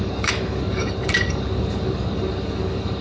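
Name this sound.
engine parts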